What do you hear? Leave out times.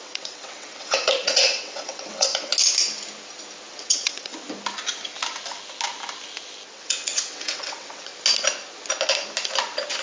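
Irregular metallic clinks, taps and scrapes in scattered clusters as a sewing-machine lamp fitting is handled and worked into place against the metal head of a MERCEDES HA-1 Class 15 sewing machine.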